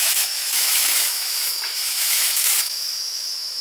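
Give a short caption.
Insects trilling steadily in one continuous high-pitched buzz.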